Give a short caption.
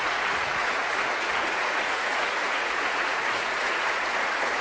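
An audience applauding steadily.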